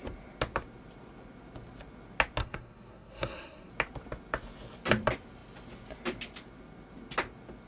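A dozen or so light, irregular taps and clicks of a small round object being dabbed in paint and pressed onto paper on a craft mat to print small circles, with a brief soft rustle a little after three seconds.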